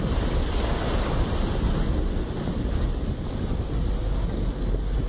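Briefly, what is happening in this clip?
Wind rushing over the microphone of a moving vehicle, as a steady rush over a constant low rumble of travel on a wet road.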